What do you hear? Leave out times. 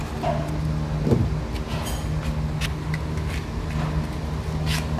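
Wooden matchsticks and cardboard matchboxes being handled: scattered light clicks, taps and rattles as matches are packed into a box, over a steady low hum.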